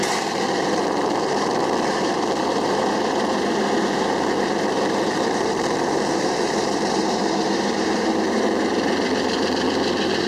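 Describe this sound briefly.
Several Union Pacific diesel freight locomotives running as they pass slowly at close range.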